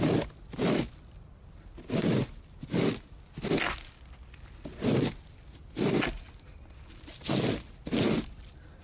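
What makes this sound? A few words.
rake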